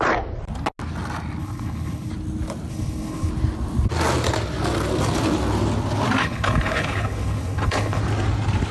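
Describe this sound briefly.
Skateboard on concrete.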